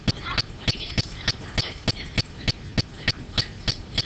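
A steady run of short, faint clicks, evenly spaced at about three a second.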